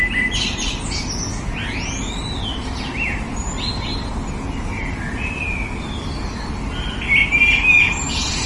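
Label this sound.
bird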